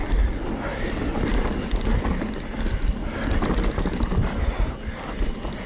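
Mountain bike tyres skidding and scrunching through loose dirt on a steep descent, with irregular knocks and rattles from the bike and wind rumbling on the microphone.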